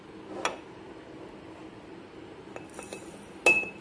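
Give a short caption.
Glass jar and kitchen containers clinking and knocking as they are handled and set down on a wooden board: about six sharp knocks, two of them with a short glassy ring. Shortly before the last knock comes a brief rush of granulated sugar pouring from a ceramic bowl into the glass jar.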